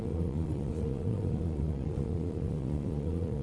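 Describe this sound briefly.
Cabin noise inside an Airbus A320-200 airliner descending on approach: the steady rumble of its jet engines and the airflow past the fuselage.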